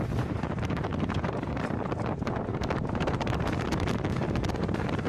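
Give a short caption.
Strong storm wind buffeting the microphone: a loud, steady rushing noise with frequent crackles.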